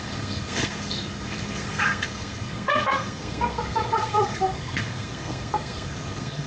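Domestic fowl clucking: two loud clucks about two and a half seconds in, then a quick run of softer, falling clucks.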